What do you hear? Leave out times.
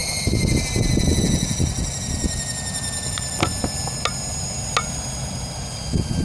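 Electric motor and drive of a large HK-600GT RC helicopter spooling down on the ground: a high whine made of several tones, slowly falling in pitch and fading as the rotor winds down.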